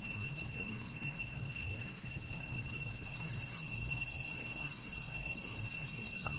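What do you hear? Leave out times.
Cicadas droning: a loud, steady, high-pitched whine that holds unchanged throughout.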